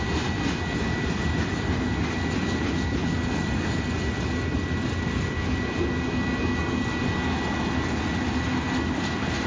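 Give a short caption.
Freight cars of a long manifest freight train rolling past: a steady rumble and clatter of steel wheels on the rails.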